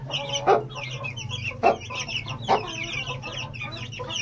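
Young Aseel chicks, about 19 days old, peeping continuously in quick high chirps while feeding, with about five short knocks at irregular intervals.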